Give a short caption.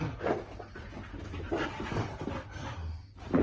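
Siberian husky panting hard in quick, irregular breaths.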